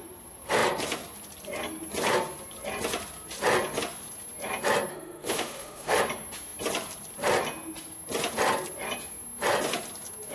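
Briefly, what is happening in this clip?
Clay extruding and packing machine running.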